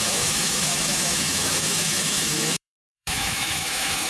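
Steam hissing steadily from standing 0-6-0 pannier tank steam locomotives. The hiss breaks off in a short total silence just before three seconds in, then resumes.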